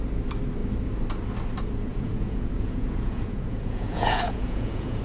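A few light clicks of small objects being handled on a table, over a steady low hum, with a short hissing burst about four seconds in.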